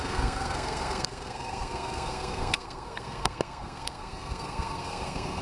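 Outdoor street ambience: a steady low rumble of road traffic, with a few short sharp clicks in the middle.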